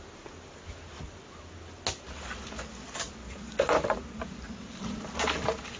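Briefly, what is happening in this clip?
Scattered wooden knocks and thuds as a log and bamboo poles are handled and set in place over the pit.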